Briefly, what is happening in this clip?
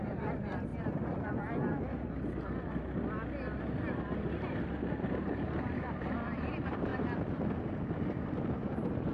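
Wind rushing over a phone microphone while moving along a road, with a steady vehicle running noise underneath.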